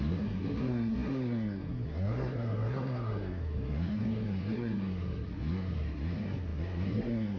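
Honda Supra GTR 150's single-cylinder engine revved in repeated throttle blips, its pitch rising and falling about once a second.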